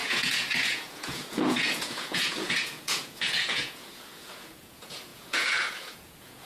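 Plastic toy cars clicking and clattering as they are handled, pushed and knocked together: a run of irregular short knocks, with a longer rustling clatter near the end.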